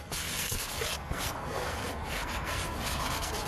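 A wipe being rubbed over a leather car seat in repeated strokes, with one sharp tap about half a second in.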